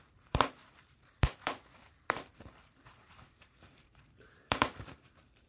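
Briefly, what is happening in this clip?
Plastic bubble wrap crinkling, with sharp single pops of its air bubbles bursting.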